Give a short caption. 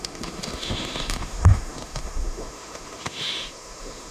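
Fly reel being wound in by hand while a hooked trout pulls on the bent rod.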